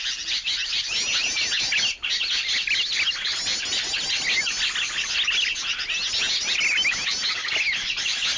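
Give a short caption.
Many sooty-headed bulbuls (kutilang) chattering and calling at once in a dense, noisy chorus of quick overlapping chirps, a recording used as a bird lure.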